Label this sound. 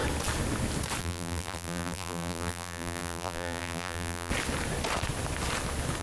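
footsteps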